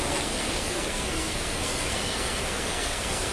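Heavy rain pouring down, a steady, even hiss with no letup.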